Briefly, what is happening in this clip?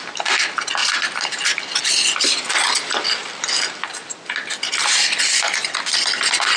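Sheets of thin origami paper crinkling and rustling as they are pinched, creased and shaped by hand, a run of irregular small crackles with no steady rhythm.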